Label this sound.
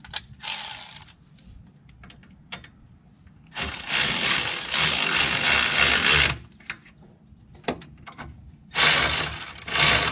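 ratchet wrench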